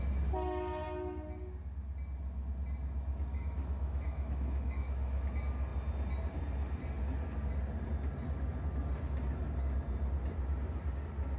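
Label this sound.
freight train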